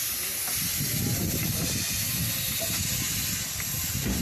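15-inch gauge steam locomotive hissing steam. An uneven low rumble comes in about a second in.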